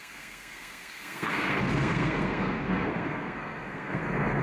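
Heavy rain hissing, then about a second and a half in a loud rumble of thunder breaks in suddenly and keeps rolling.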